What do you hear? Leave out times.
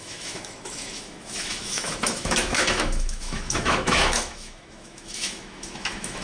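A house door being opened, with scraping and rustling sounds.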